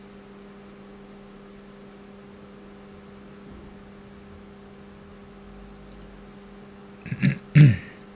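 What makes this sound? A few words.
electrical hum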